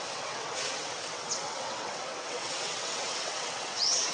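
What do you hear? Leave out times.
Steady outdoor background hiss with three short, high bird chirps.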